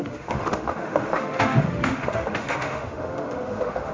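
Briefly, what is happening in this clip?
Skateboard rolling on wet pavement.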